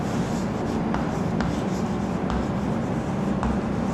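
Chalk writing on a chalkboard: faint scratching of the chalk with a few sharp taps as the letters are formed.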